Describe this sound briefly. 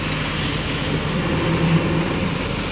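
Diesel engine of a Hitachi excavator-based pile-driving rig running steadily, rising and falling in pitch in places.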